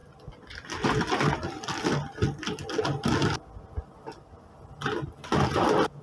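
Plastic instant-noodle packaging crinkling and rustling in two irregular crackly bursts, the first lasting about three seconds and the second about one second, near the end.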